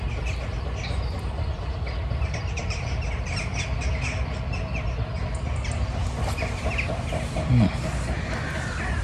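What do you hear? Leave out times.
Birds chirping and calling on and off over a steady low outdoor rumble.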